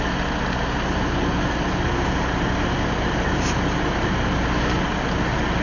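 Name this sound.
fire engine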